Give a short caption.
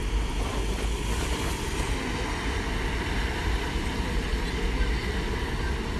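Steady low rumble of city street traffic, cars passing across an intersection.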